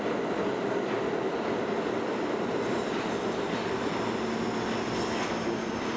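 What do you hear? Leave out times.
New York City Subway train of Budd R32 cars running along an underground station platform: a steady rumble of wheels on rail with a low hum.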